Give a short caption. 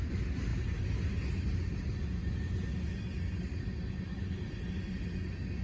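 Freight train cars rolling past close by: a loud, steady low rumble of wheels on rail that keeps on without a break.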